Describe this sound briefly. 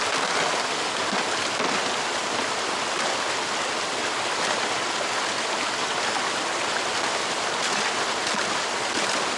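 Water rushing steadily through a gap in a beaver dam.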